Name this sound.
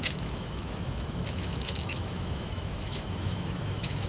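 dog collar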